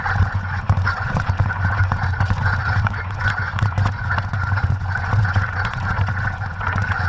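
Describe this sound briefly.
Mountain bike riding over a rough dirt trail: a steady low hum with continuous rattling and knocking of the bike and tyres over the bumps.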